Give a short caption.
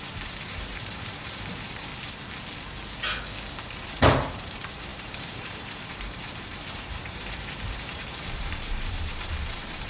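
Pajeon batter with green onions and seafood frying in a pan, a steady sizzling hiss. A few sharp knocks of a bowl and utensils cut through it.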